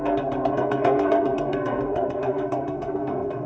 Corfu, Greece - Sound exploration no.1: Old Fortress, Corfu Island
Record made by: Alex and Konstantina